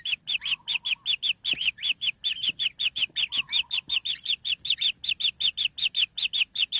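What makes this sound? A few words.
bird chicks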